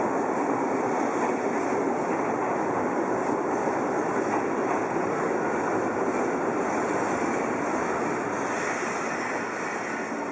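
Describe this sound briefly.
JR Kyushu 103 series 1500 electric train pulling into the station, its wheels and motors running close past on the rails.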